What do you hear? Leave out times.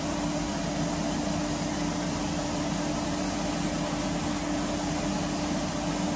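Spray gun hissing as it mists silvering chemicals onto a chrome-effect part, over a steady machine hum.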